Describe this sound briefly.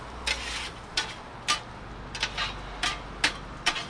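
Two metal griddle scrapers clacking and scraping on a flat stainless-steel griddle as noodles are tossed and chopped, over the sizzle of sauce frying on the hot plate.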